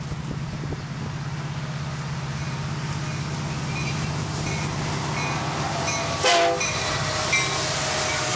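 Steady rumble and hum of a moving passenger train heard from inside the coach. A train horn gives one short, loud blast about two-thirds of the way through.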